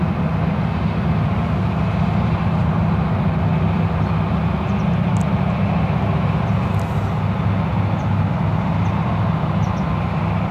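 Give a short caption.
Self-propelled forage harvester chopping maize.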